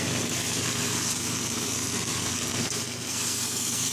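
Vegetables and rice sizzling in a hot non-stick wok as they stir-fry: a steady hiss over a steady low hum, dipping briefly about three seconds in.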